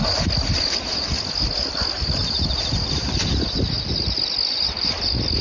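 Steady high-pitched chirring of insects in a grassy field, with soft irregular low thumps underneath.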